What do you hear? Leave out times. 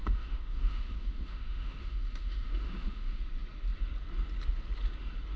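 Steady low rumble of wind buffeting the microphone, over water lapping and splashing around a stand-up paddleboard on open sea.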